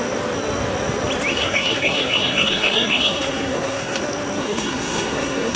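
Honey bees buzzing steadily over the open frames of a Langstroth hive. A quick run of high, rising chirps sounds over the hum between about one and three seconds in.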